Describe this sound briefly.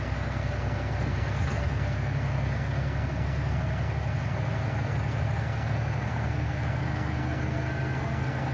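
Stagecoach Gold bus on the move, heard from inside the passenger cabin: a steady low engine drone under road and tyre noise, with a faint whine that rises slowly over the stretch.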